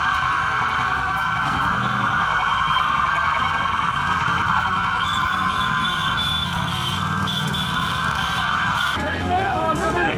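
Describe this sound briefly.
Police car siren sounding loud and continuously in a fast warble.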